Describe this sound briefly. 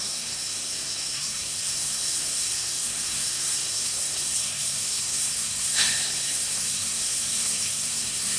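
Arc welding on a steel pipe joint: a steady hiss over a low hum, broken by a few sharp metallic clicks.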